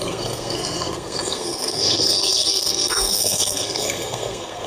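Crackling and hissing of a stick-welding arc as a 10-gauge electrode burns on a 160 A mini DC inverter welder. It grows louder about one and a half seconds in and eases off near the end. The arc runs steadily: the small machine is handling the 10-gauge rod well.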